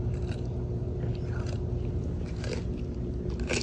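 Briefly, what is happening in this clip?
Sulcata tortoises biting into a whole cucumber: scattered, irregular crisp crunches and snaps as they bite and chew the raw flesh.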